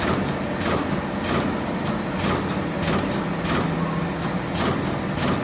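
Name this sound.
punching machine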